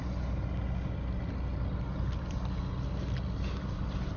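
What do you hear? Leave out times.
Boat engine running steadily: a low, even hum that holds throughout.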